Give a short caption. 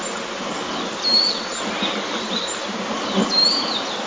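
Small wild songbirds calling.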